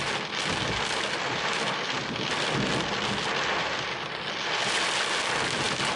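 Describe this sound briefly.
Heavy rain on a car during a thunderstorm.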